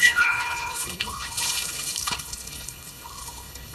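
Puppy whining during its bath: one steady, high cry under a second long, starting just after the start, with a second cry beginning near the end. Water drips and splashes from the bucket in between.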